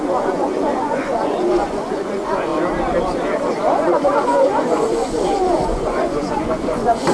Snezka mountain, Czechia, from the grass perspective
15 August, 12:20